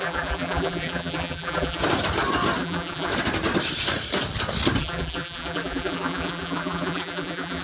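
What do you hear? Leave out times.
Toboggan sledge running fast down a steel-trough track, a dense, irregular rattling clatter over a steady rushing noise.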